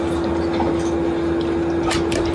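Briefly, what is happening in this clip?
Light clicks and taps of hands handling food on a baking pan.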